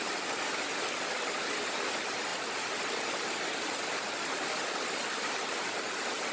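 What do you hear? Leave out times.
Heavy rain pouring onto trees and leafy vegetation, a dense, steady hiss that neither swells nor breaks.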